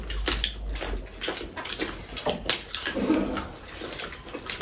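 People eating with their hands: soft, wet chewing and lip-smacking with many small clicks, faint throughout.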